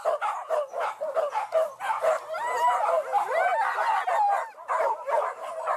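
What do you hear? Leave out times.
Many leashed hunting dogs whining and yipping all at once, a steady overlapping din with no pause: the pack is excited and straining to be let loose for the wild boar chase.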